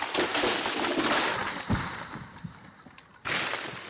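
A chopped dead tree falling: a loud run of cracking and splintering as the trunk breaks and the crown tears through branches, then a second crash about three and a half seconds in as it hits the ground.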